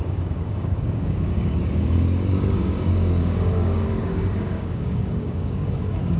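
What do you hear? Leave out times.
Steady road traffic rumble from passing vehicles.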